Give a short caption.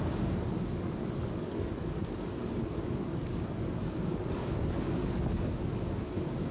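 Rolled chicken shawarma wraps sizzling on a flat-top griddle, a steady hiss over the low rumble of the kitchen exhaust hood.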